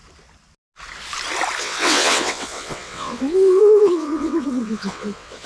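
Small lake waves washing up on a sandy shore, with a louder wash about two seconds in. Over them, a long wavering voice sound that slides down in pitch over about two seconds.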